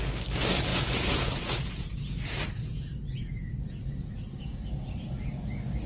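Soft rustling from handling in the first two and a half seconds, then quieter, over a steady low hum.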